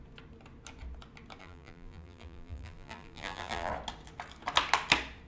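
Stiff plastic blister packaging being pried and pulled apart by hand: a run of small irregular clicks and crackles, with louder crinkling in the second half.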